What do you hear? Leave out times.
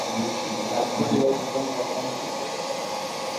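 Steady rushing hum of the robot arm's vacuum suction gripper system.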